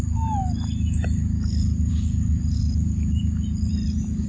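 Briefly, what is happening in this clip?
Forest ambience: a steady high-pitched insect drone over a constant low rumble, with scattered short chirps and a few soft clicks.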